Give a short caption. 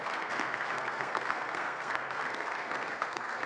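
Legislators applauding from their seats: a steady round of many hands clapping.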